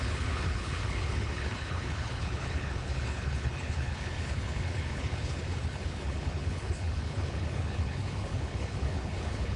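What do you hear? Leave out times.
Norfolk Southern intermodal freight train rolling past, its cars making a steady, heavy rumble on the rails.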